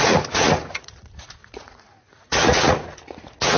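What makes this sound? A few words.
rifle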